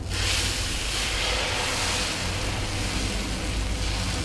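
Dosa batter sizzling on a hot griddle (tawa) as it is ladled on and spread out with the ladle. The hiss starts suddenly about a third of a second in and then holds steady.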